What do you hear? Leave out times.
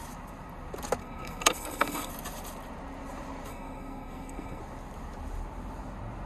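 Car running, heard from inside the cabin: a steady low engine and road rumble.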